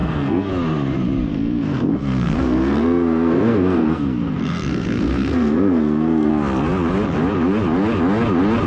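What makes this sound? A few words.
dirt bike engine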